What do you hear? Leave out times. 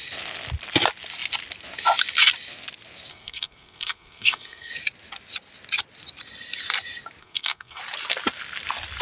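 Kitchen knife peeling and cutting a red onion on a wooden chopping board: the dry papery skin crackles and tears, with sharp clicks of the blade.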